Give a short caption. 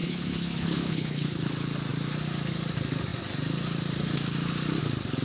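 Motorcycle engine running at low, steady riding speed, its pitch dipping and recovering a few times.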